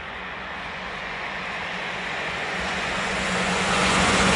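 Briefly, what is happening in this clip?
Electric locomotive hauling passenger coaches, approaching at speed.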